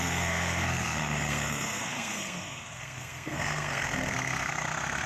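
Diesel engine of a Randon RK 430B dump truck running as its raised body tips out a load of red earth, with the rush of soil sliding off the bed. The engine note changes about one and a half seconds in.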